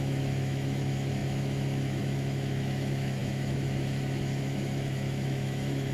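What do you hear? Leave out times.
Outboard motor running at a steady, constant speed while pushing a small wooden boat, a loud even hum that neither rises nor falls.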